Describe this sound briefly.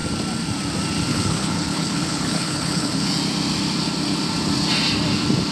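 Engine of construction machinery running steadily during a concrete slab pour, with a thin steady whine.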